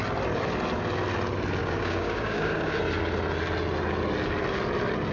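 Avro Anson's twin radial engines and propellers running steadily as the aircraft flies past low and close.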